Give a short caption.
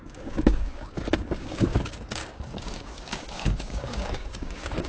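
Stiff reflective WeatherTech window shades rustling and scraping as they are handled and pushed into place against the car's windshield and window frames, with irregular knocks and bumps.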